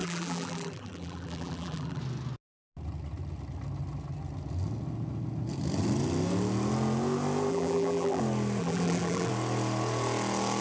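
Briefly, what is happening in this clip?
Mud racing truck engine running.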